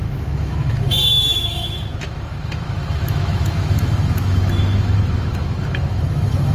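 Background road traffic: a steady low rumble, with a short high-pitched toot about a second in.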